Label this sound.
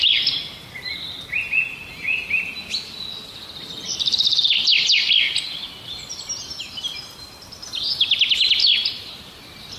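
bird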